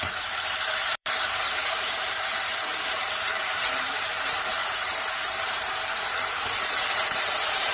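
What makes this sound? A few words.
frying pan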